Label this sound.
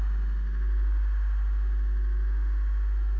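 bass drone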